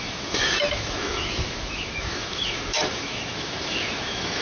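Metal tools or ball joint press parts clinking as they are handled: a small clink about a second in and a sharper, louder one about three seconds in.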